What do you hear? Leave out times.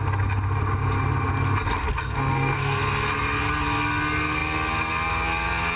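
Mazda RX-7 FD's twin-turbo rotary engine heard from inside the cabin at track pace, its note rising again and again as the car drives through corners.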